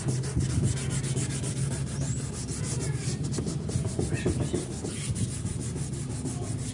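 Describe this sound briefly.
400-grit wet sandpaper rubbed by hand over a scooter's grey ABS plastic body panel in fast, even back-and-forth strokes. It is the final smoothing pass that takes the white crust off the aged plastic.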